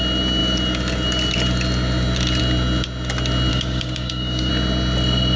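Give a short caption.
Radio-controlled Hitachi 870 scale excavator working.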